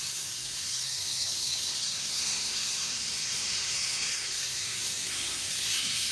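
Electric arc welding on a cracked aluminium alloy car wheel: a steady buzzing hum with a hiss. The weld runs along the inner side of the rim to seal a crack that leaks air.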